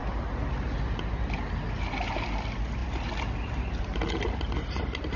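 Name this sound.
water splashing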